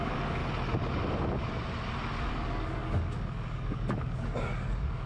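Engine of a MaxxPro armoured ambulance running steadily as it drives, heard from inside the cab, with a few knocks and rattles.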